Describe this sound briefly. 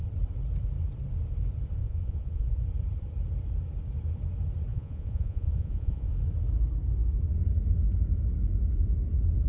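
Car interior road noise while driving: a steady low rumble of engine and tyres, with a thin steady high-pitched whine throughout.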